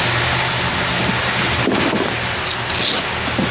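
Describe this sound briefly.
A fabric tent carry bag being handled and opened on a wooden deck: rustling, a couple of short zipper-like rasps and a few light knocks against the boards.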